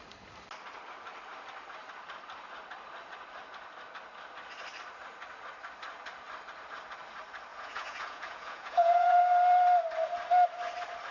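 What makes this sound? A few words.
steam locomotive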